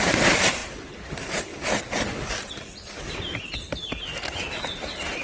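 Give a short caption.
Dry oak leaf litter rustling and crunching in bursts as a gloved hand pushes through it to pull up a porcini mushroom.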